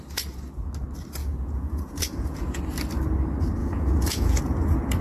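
Bypass secateurs snipping through the dry, woody stems of a hardy fuchsia: four or five sharp snips at irregular intervals, over a low steady rumble.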